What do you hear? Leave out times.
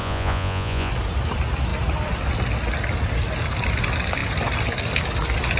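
Wind rumbling on the microphone, with an unsteady low buffeting under an even hiss and a few faint ticks.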